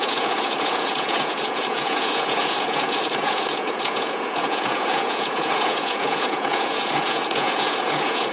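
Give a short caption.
Pot of water with cockles heating on a gas burner, a dense crackling hiss. After an abrupt cut it turns quieter: a wooden spoon stirs the cockles in the boiling water, with scattered clicks of shells and spoon against the pot over a faint steady hum.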